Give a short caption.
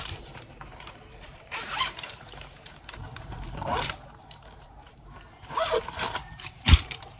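Canvas tote bags being unfolded and handled on a wooden desk: fabric rustling and sliding in short bursts.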